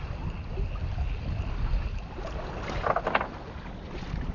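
Wind rumbling on the camera microphone over sea water lapping against the side of a small fishing boat, with a short burst of noise about three seconds in.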